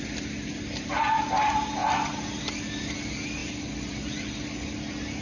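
A tabby-and-white cat meowing: three short meows in quick succession about a second in, over a steady low hum.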